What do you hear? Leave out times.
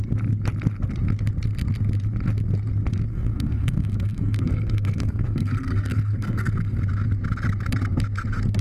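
Mountain bike riding down a gravel and dirt trail: a steady low rumble of knobbly tyres rolling over the ground, with frequent small clicks and rattles from the bike over rough stones.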